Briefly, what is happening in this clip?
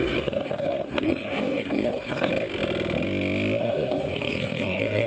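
Dirt bike engine under load on a trail, its pitch rising and falling over and over as the throttle is opened and closed and the gears change.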